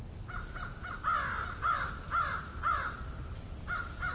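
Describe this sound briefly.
Crows cawing in three runs.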